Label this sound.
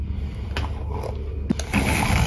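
milk frother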